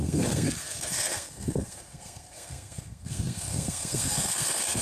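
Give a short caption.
Arrma Typhon 6S brushless RC buggy driving on grass, its motor and drivetrain whining at high pitch in two surges.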